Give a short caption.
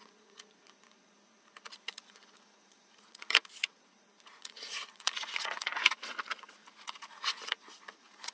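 Light clicks and taps of a steel rule and pencil handled on manila card over a cutting mat.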